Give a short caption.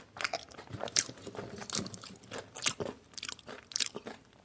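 Close-miked eating sounds of a person biting and chewing raw green chillies with chicken liver curry.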